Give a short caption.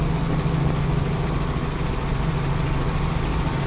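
Helicopter engine and rotor drone heard from inside the cabin, loud and steady.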